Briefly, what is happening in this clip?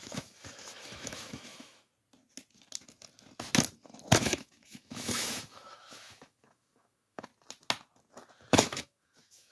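A cardboard box being cut open with scissors and torn by hand, in irregular scraping and tearing bursts with sharp knocks and clicks of handling, broken by short pauses.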